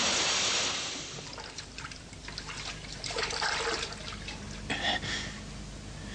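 A loud splash into harbour water, fading over the first second, followed by softer trickling and splashing of disturbed water.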